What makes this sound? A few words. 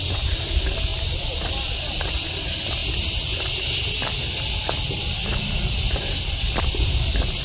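insects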